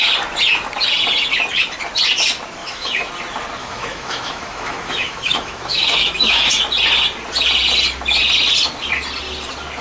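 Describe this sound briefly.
Red-wattled lapwing calling: runs of short, sharp, high notes repeated in quick succession.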